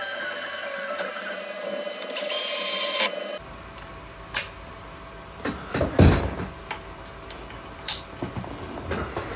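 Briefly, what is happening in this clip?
Cordless electric screwdriver running in two short bursts as it drives screws into a plastic project-box lid.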